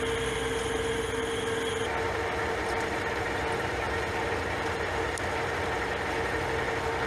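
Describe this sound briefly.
Metal lathe running with a steady hum while its tool cuts a spinning metal part, peeling off curled chips.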